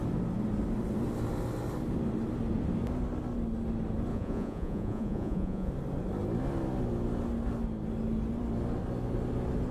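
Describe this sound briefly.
Yamaha 155 cc single-cylinder sportbike engine running at cruising revs on the move, its pitch rising and falling with the throttle, over steady wind rush on the microphone.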